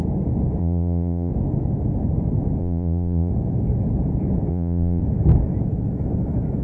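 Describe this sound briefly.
Airbus A330 jet engines and landing roll heard from inside the cabin as a steady, loud low rumble.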